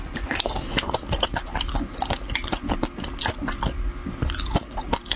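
Close-miked chewing of a mouthful of chili-coated food: a steady run of quick wet clicks and mouth smacks, several a second.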